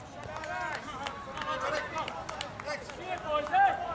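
Several voices on a football pitch shouting and calling out at once, overlapping, with one louder shout near the end.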